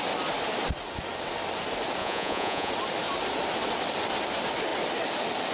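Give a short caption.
Heavy rain pouring down in a steady rush, heard from under a plastic tarp shelter.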